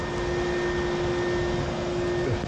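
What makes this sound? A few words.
machine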